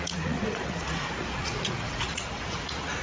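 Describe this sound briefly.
Close-up eating sounds: scattered wet clicks and lip smacks of chewing, with fingers picking at braised pork and rice on a plate, over a steady low hum.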